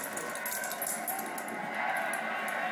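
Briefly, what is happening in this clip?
Television sound from a football game broadcast: indistinct commentator's voice over a steady background haze.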